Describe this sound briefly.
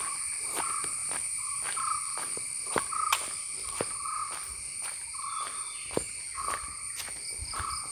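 A steady high-pitched drone of insects.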